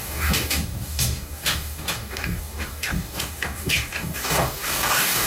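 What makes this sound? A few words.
cloth wiping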